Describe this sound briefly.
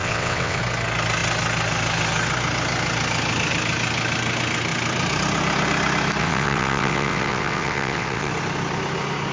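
Escorts Digmax II backhoe loader's diesel engine running.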